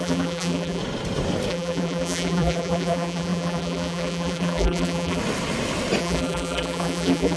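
Toyota Fortuner SUV driving slowly toward the microphone, a steady low engine and tyre noise, with a single thump about four and a half seconds in.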